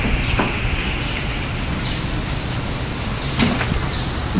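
Tropical-storm wind gusting through leafy trees, a steady rushing noise with a low rumble of wind on the microphone. Two brief bumps come near the end.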